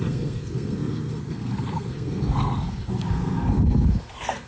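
Dachshund puppy growling in play, a low continuous rumbling growl, with a louder low thump about three and a half seconds in.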